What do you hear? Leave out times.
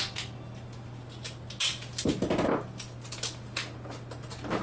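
Black duct tape being handled, pulled and pressed onto a foam cooler.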